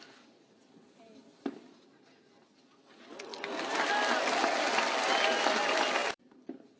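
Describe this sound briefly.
A tennis ball struck back and forth in a rally on a clay court.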